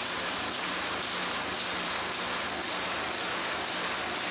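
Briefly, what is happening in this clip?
Small single-cylinder engine running steadily with no muffler fitted, its cleaned carburetor refitted, while the choke is worked.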